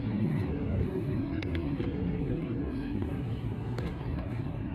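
Steady low rumble of a freight train going by, slowly fading near the end, with a few faint clicks.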